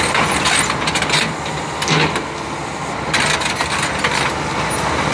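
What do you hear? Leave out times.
Small tracked excavator's diesel engine running under work, with scattered knocks and clanks as it digs and moves on its tracks.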